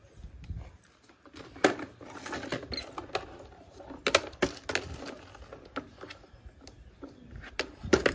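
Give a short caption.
Plastic spin-mop bucket being handled and shifted on a tiled floor: scattered knocks and clicks.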